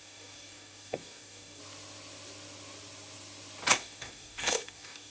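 A faint steady hum with one light click, then a few sharp knocks and clatters about three and a half and four and a half seconds in.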